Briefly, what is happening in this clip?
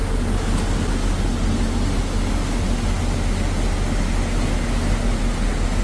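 Wind buffeting the microphone over the rushing wash of a ferry's wake and the steady hum of its engines, heard from the open stern deck.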